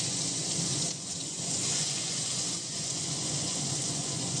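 Chopped onions sizzling in hot mustard oil in a kadai, a steady frying hiss.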